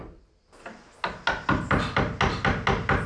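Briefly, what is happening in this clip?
Hand hammer striking a steel chisel into the bent-wood ring of a moon door frame.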